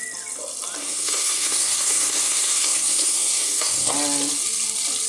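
Garlic, onion and ginger sizzling in hot oil in a pot as they are sautéed. The sizzle grows louder about a second in, then holds steady.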